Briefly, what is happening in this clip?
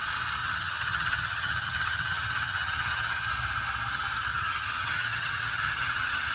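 Homemade magnet crankshaft machine with a heavy flywheel and swinging magnet arms running steadily, driven by a small 12 V electric motor: a steady whine over a low hum.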